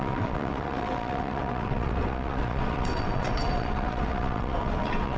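Steady low machinery rumble with a faint steady whine, from a large cruise ship's engines and thrusters while it berths. A few faint high chirps come in about halfway through.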